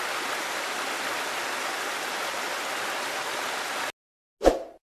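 Stream rushing over rocks, a steady hiss of running water that cuts off abruptly about four seconds in. Shortly after, a single short, loud pop.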